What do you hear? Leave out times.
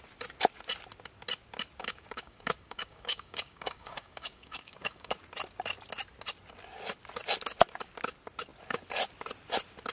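A kitchen knife chopping on a wooden cutting board, slicing lemongrass and a knobby root.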